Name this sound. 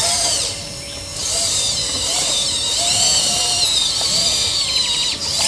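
RC model loader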